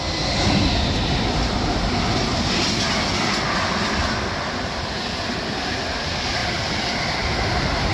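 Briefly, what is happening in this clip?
Container freight train passing fast along the platform, hauled by an E483 electric locomotive.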